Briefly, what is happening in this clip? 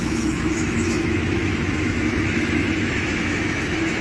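Diesel-hauled passenger train running past along the platform.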